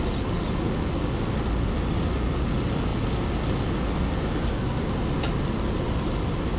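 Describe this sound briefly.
Wood-Mizer LT35 sawmill's engine running steadily.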